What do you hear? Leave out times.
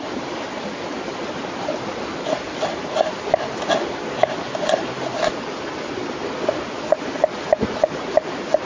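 Large knife chopping herbs on a round wooden chopping board.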